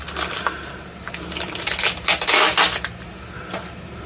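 Packaging being handled: a plastic bag and blue painter's tape crinkling and rustling, in a burst of sharp crackles about two seconds in, with a few fainter clicks before it.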